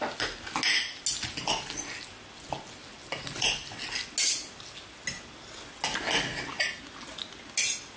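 Metal knife and fork clinking and scraping against a plate in short, irregular clicks as food is cut and picked up.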